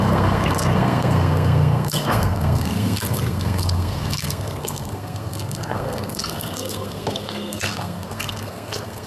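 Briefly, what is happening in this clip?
A person chewing mouthfuls of rice and curry, with frequent small wet clicks and smacks of the lips and tongue.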